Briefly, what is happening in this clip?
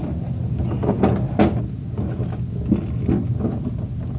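Bruder plastic toy garbage truck being handled and tipped, its load of cardboard scraps and small plastic pieces dumped onto a carpet.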